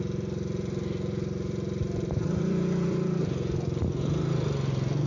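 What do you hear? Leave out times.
Small gas engine of a youth four-wheeler (ATV) running, its pitch stepping up and down as the throttle is opened and eased off.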